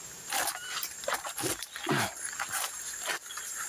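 Footsteps and the rustle and crackle of leaves and twigs as someone pushes through forest undergrowth, in irregular strokes.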